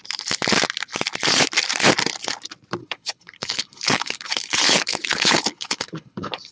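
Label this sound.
card pack wrapper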